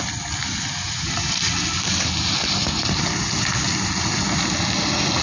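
A car and a cow-drawn cart coming closer over a rough, potholed dirt road: a noise of tyres and wheels on the gravelly surface that grows louder, with scattered clicks and knocks.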